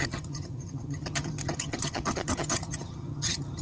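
OerLa OLHM-12 mini cleaver knife carving a notch into a wooden stick: a quick run of short cuts and scrapes of the steel blade into the wood, with one longer stroke a little after three seconds in.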